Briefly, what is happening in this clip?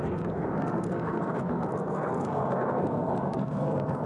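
Jet engines of a small twin-engine business jet climbing out after takeoff.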